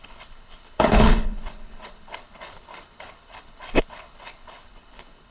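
A chain press tool being worked to press a motorcycle chain's connecting link together: one loud metal clunk, then a run of short, even clicks, about four a second, that stops about four and a half seconds in.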